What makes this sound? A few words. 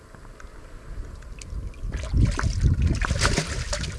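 fish splashing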